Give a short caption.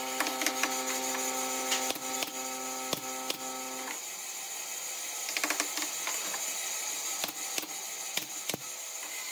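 Workshop handling of pine chair slats: scattered knocks and clicks of wood being set in place.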